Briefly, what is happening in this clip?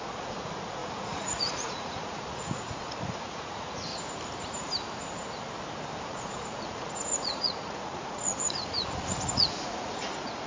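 Japanese tit calling: short, thin, high chirps scattered throughout, over a steady outdoor background hiss.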